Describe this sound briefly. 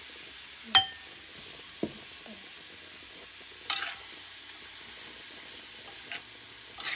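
Rice noodles and bean sprouts sizzling steadily in a stainless steel frying pan while being stirred and tossed with wooden utensils. A few knocks and clicks come through.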